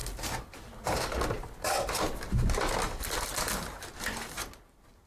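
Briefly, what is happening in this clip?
A cardboard trading-card hobby box being opened and its foil-wrapped packs pulled out and handled: irregular crinkling, tearing and light thumps.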